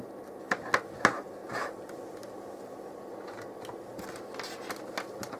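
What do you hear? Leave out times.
Sharp clicks and knocks of a test resistor's leads being handled and fitted into a bench power supply's binding-post output terminals.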